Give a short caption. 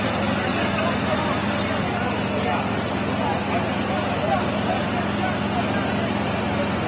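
Fire apparatus engines running steadily at a fire scene, a constant low hum under a bed of noise, with voices of the crews calling out.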